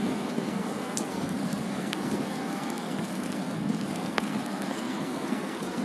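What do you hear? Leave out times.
Heavy rain pouring steadily.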